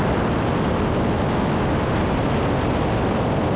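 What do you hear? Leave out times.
A PS-28 Cruiser light aircraft's Rotax 912 four-cylinder engine and propeller droning steadily in cruise, heard inside the cockpit with a rushing hiss of airflow.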